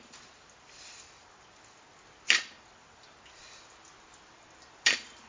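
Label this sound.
barbell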